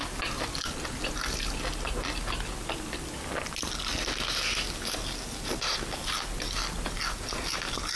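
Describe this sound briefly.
Close-miked eating of crispy fried chicken: steady biting, crunching and chewing with many small crisp crackles.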